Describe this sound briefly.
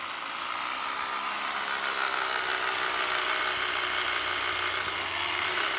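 Electric hammer drill with a long masonry bit running steadily under load, boring into the concrete inside an old concrete septic tank to break out its outlet baffle.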